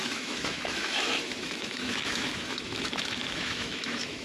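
Mountain bike rolling fast down a dirt singletrack: a steady rush of tyre noise on dirt and gravel, broken by frequent clatter and rattling as the bike runs over rough ground.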